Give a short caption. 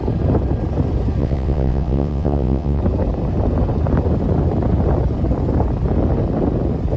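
Steady wind rumble buffeting the microphone of a moving camera, mixed with the running noise of a motorcycle ride.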